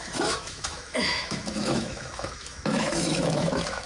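A ladle stirring and splashing thin, steaming soup in a cooking pot: a few short sloshes and knocks at the pot.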